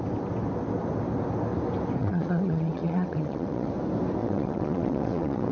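A steady, dense rushing noise in the background throughout, with a brief murmur of a voice about halfway through.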